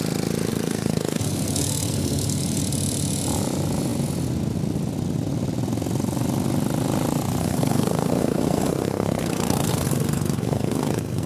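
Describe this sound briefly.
Engines of racing ride-on lawn mowers running and revving, several machines together, the sound changing abruptly a few times.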